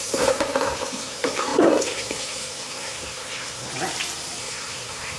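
Kitchen faucet running steadily into the sink, with one sharp knock about one and a half seconds in, the loudest sound.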